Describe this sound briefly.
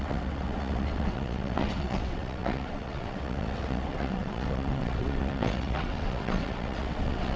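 Passenger train coaches rolling along, heard from an open coach window: a steady running rumble with wheels clacking over rail joints.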